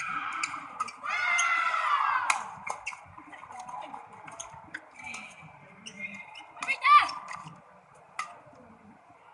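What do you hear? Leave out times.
Badminton rally: sharp racket strikes on the shuttlecock.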